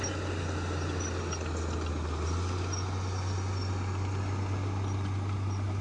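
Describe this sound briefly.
Komatsu D53A crawler bulldozer's diesel engine running hard and steady while the blade pushes earth.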